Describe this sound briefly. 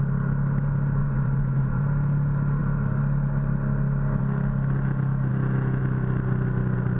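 Ducati motorcycle engine running at a steady road speed.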